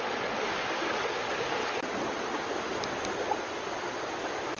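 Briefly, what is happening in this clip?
Shallow stream flowing steadily, a continuous hiss of running water.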